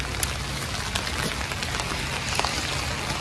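Light rain falling on wet pavement: a steady hiss with scattered faint ticks of drops, over a low rumble.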